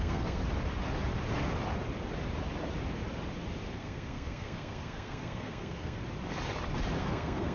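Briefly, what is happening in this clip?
Heavy rainstorm hiss with thunder: several sharp cracks and deep rolling rumbles over the steady rain.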